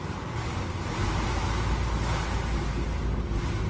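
Wind buffeting the microphone: a steady low rumble with a hiss over it, growing stronger about a second in.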